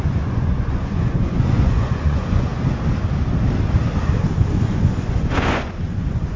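Wind buffeting the microphone of a skier's camera during a downhill run, over the steady hiss of skis sliding on packed snow. About five and a half seconds in, a short, sharp scrape of the skis' edges.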